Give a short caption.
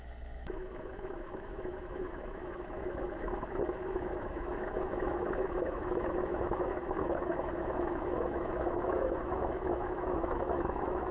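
Air bubbles from an aquarium's aeration, heard with the microphone underwater in the tank: a continuous bubbling and gurgling over a low hum.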